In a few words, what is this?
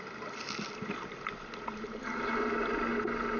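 water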